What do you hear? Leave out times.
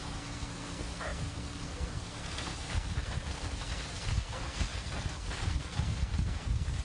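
Wind buffeting the microphone over the steady running of fire apparatus engines pumping water to an aerial ladder stream.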